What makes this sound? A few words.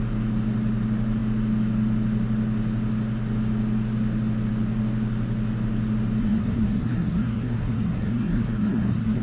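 hum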